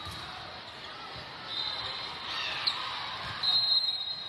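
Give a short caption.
Sound of a big hall with several volleyball courts going at once: balls being hit and bouncing, and a steady background of crowd chatter with the hall's echo.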